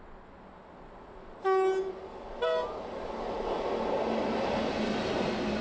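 Class 90 electric locomotive sounding its two-tone horn: a low note about one and a half seconds in, then a shorter, higher note a second later. The locomotive, running light, then passes close by, and the sound of its wheels and running gear swells to a steady rumble with a faint low hum under it.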